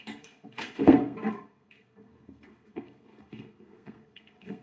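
A screw being turned by a gloved hand into the fixing hole of a ceramic washbasin half-pedestal cover. Small scrapes and clicks, loudest about a second in, then lighter ticks.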